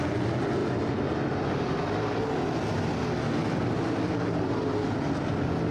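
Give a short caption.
A field of street stock race cars running hard around a dirt oval. Several engines overlap, their pitch rising and falling as the cars pass and get on and off the throttle.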